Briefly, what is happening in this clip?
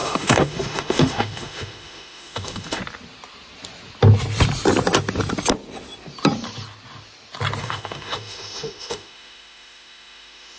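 Things being handled and set down on a metal checker-plate surface.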